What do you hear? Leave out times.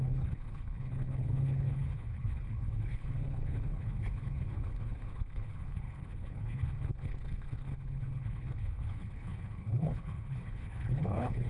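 Exhaust of a 2006 Audi A6 3.2 quattro's V6, mufflers removed with the cats and resonators left in, heard right at the tailpipes through a camera housing. It idles steadily.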